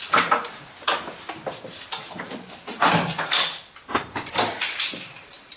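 A front door being handled: a string of clicks and knocks from the latch, handle and keys as it is opened and shut, the loudest knocks about three seconds in.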